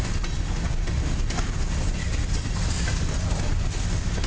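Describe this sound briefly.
Covered hopper cars of a long freight train rolling past close by: a steady low rumble of steel wheels on rail, with scattered clicks and clacks from the wheels.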